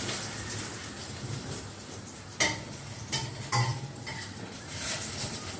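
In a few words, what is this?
frying pan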